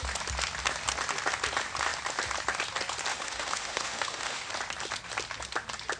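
A small crowd applauding, many hands clapping densely, thinning out near the end.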